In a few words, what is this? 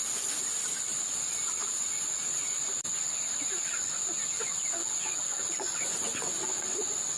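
chicken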